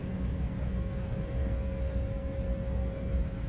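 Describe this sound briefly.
Cabin noise inside an Embraer E190 jet airliner taxiing after landing: a steady low rumble of the engines with a constant mid-pitched hum.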